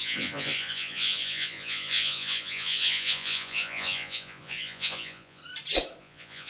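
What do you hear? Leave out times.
A small bird held in the hand squawks shrilly and rapidly over and over: distress calls while a diseased, ingrown feather mass is being picked out of its wing.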